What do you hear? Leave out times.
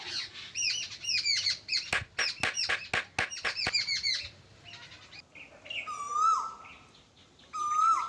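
Birds chirping and twittering, with many rapid clicks or flutters mixed in through the first two-thirds.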